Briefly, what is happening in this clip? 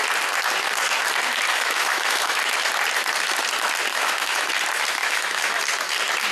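Audience and performers applauding.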